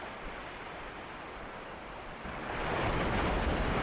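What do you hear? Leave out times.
Sea waves washing against a rock seawall.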